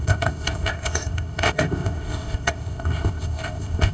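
Light irregular clicks and rattles of a CB radio's power lead and wiring being handled and fitted by hand at the radio, over a steady low hum.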